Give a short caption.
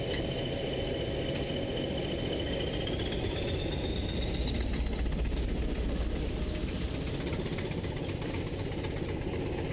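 Diesel locomotives, Class 31 no. 31438 with an English Electric 12SVT and Class 20 no. D8069 with an English Electric 8SVT, working hard ahead of the train, heard from a coach window.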